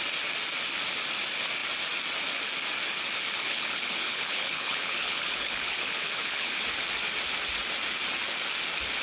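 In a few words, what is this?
fountain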